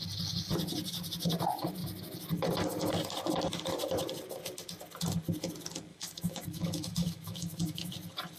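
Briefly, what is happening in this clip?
A toothbrush scrubbing the greasy, wet metal gear housing of an old Black & Decker drill.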